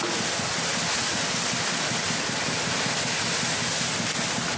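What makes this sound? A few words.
rice straw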